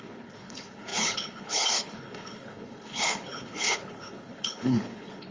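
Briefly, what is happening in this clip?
Eating utensils clinking and tapping against dishes.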